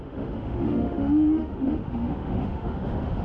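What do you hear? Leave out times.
Off-road vehicle engine running on a trail, its note rising and falling again and again as the throttle is worked, over steady rumble and rattle from the rough ground.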